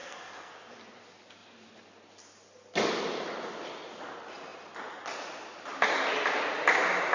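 Table tennis rally: the ball clicking off paddles and table in a series of sharp pings, echoing around a large hall, with a hard hit about halfway through and a flurry of quick strokes near the end.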